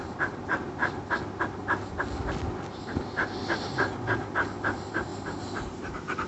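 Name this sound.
dog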